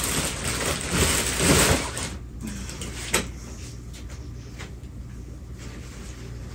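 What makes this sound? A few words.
packaging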